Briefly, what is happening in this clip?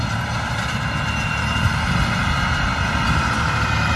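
John Deere tractor engine running steadily at work in the field, growing louder as it draws near, with a rushing noise over the engine.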